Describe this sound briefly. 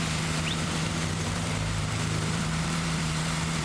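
The 28 HP Kubota water-cooled diesel engine of a trailer-mounted Alkota hot-water pressure washer running steadily under load as a low hum, over the steady hiss of high-pressure water from a rotary surface cleaner on pavement.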